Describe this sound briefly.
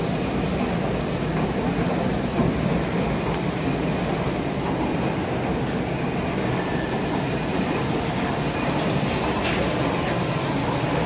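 Industrial hot-air popcorn popping machine running: a loud, steady mechanical rumble and rush of air that goes on without a break.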